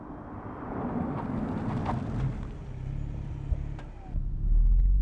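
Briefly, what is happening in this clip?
Car engine and road noise inside the cabin of a Volvo V60 Polestar accelerating to 55 mph.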